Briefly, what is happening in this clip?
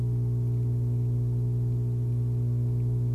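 A steady low hum with a stack of overtones, unchanging throughout.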